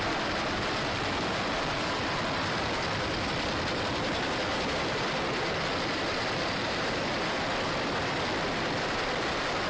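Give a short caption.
Military helicopter in flight, heard from inside its cockpit: loud, steady rotor and turbine noise with a faint high whine through it.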